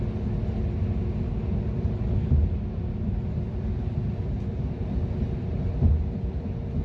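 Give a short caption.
Interior of a 2011 Gillig Advantage transit bus moving at highway speed: a steady engine and drivetrain drone with a low road rumble.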